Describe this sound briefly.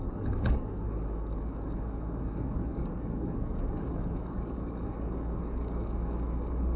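Car cabin noise while driving: a steady low rumble of engine and tyres on the road.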